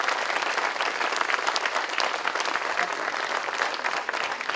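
A large seated audience applauding: many hands clapping together in a dense, steady patter.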